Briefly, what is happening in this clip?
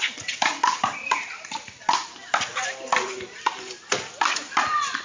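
One-wall handball rally: a small rubber handball struck by hand, smacking off the wall and bouncing on the court.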